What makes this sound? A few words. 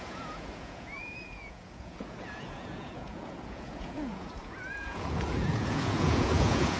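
waves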